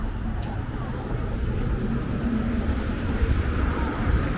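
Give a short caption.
City street ambience: steady road traffic from passing cars, with passersby talking.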